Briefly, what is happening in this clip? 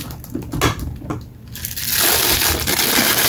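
A white wrap crinkling and tearing as an action figure's backpiece is pulled out of it, in two loud stretches.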